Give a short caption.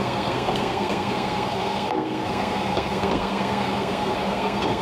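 Steady hum of running kitchen machinery, with a few sharp clinks and knocks of utensils or containers scattered through it.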